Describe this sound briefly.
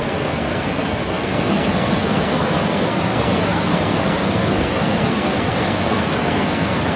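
Rocky mountain stream rushing over stones.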